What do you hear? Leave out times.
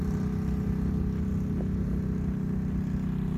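A vehicle engine running at a steady pitch.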